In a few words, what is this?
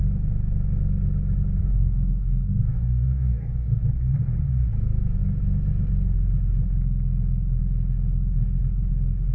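jet ski engine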